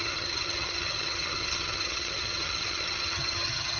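Steady outdoor background hiss with a faint, steady high-pitched whine. About three seconds in, low rumbling bumps begin on the microphone.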